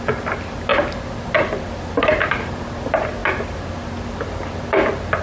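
Irregular drips, splats and light taps as the last of a thick curry sauce is poured and scraped from a plastic container with a silicone whisk onto chicken in a slow cooker, about a dozen in all, the loudest about four and a half seconds in.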